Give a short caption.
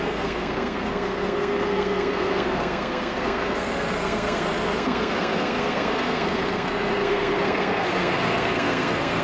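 Truck engine running steadily to drive its truck-mounted loader crane, with a hum from the crane's hydraulics that shifts pitch a few times as the crane is worked.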